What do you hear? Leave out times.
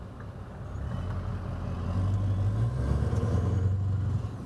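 Scania R500 V8 diesel with loud exhaust pipes, heard from inside the cab while driving slowly.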